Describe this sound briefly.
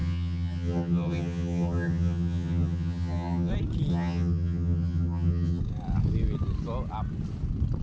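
Wind buffeting a phone's microphone on an open beach: a loud, rough, low rumble throughout, with voices talking faintly now and then.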